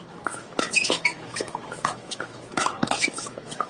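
Pickleball paddles striking the plastic ball: a string of sharp pops at irregular spacing, several a second, some loud and some fainter.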